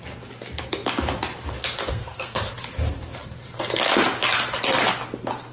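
Crinkling and rustling of a packaged coffee bag as it is pulled open and handled, in irregular crackles with the loudest stretch about three and a half seconds in.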